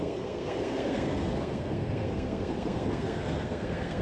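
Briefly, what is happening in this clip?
Ocean surf washing in over shoreline rocks, a continuous rushing wash, with wind buffeting the microphone.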